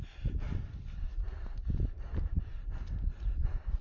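Military boots tramping up a stony mountain path at a hard walking pace, about two steps a second, with the hiker's heavy breathing. Wind rumbles on the microphone throughout.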